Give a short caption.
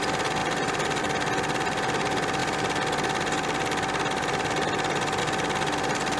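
A small motor or mechanism running steadily, an even mechanical whir with a constant hum tone that does not change.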